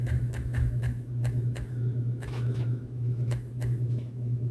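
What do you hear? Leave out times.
Typing on a smartphone's on-screen keyboard: a stream of quick, irregular taps, one per keystroke.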